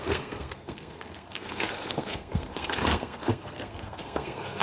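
Cardboard shipping carton being torn and pulled apart by hand, with the rustling and crinkling of the wrapped box inside; the sound comes in irregular rips and rustles, loudest near the end.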